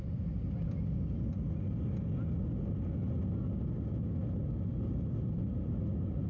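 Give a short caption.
Cabin noise of an Airbus A319 on its takeoff roll, heard from a window seat over the wing: the jet engines at takeoff thrust together with the deep rumble of the wheels on the runway. Loud and steady throughout.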